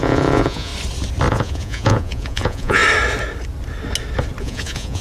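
Small plastic clicks and rattles as a seat wiring-harness connector is worked at its snap-button latch to unplug it. A short straining grunt comes right at the start.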